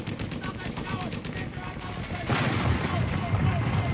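Rapid gunfire rattling throughout. About two and a half seconds in comes a louder blast, followed by a low rumble.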